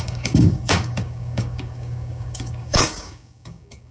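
A few sharp knocks and clicks, the loudest about three seconds in, over a low steady hum that stops soon after it.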